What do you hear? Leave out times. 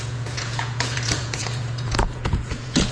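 Handling knocks of a small FPV drone being picked up and set down on a tiled floor: scattered light taps.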